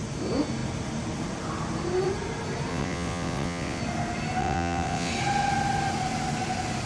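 Mazak Slant Turn 50 CNC lathe spindle with its three-jaw chuck running up to speed over a steady machine hum. A rising whine climbs from about one and a half seconds in, then holds as a steady whine.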